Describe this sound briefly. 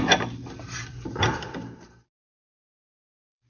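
Irregular metallic clicks and clinks of a wrench working loose the hydraulic hose nut on a self-leveling suspension accumulator.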